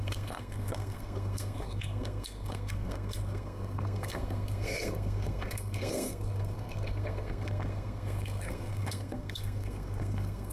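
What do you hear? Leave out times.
Close-miked mouth sounds of someone eating cold noodles: steady chewing with many small wet clicks and crunches, and a couple of louder slurps of noodles. A steady low hum runs underneath.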